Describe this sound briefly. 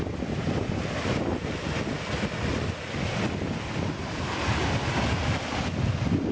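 Water rushing over a small waterfall, heard close up as a steady, loud noise, with wind buffeting the microphone.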